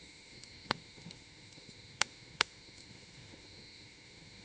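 Campfire logs crackling, with three sharp pops: one about a second in and two close together a little past two seconds. Under them runs the steady high chirring of night insects.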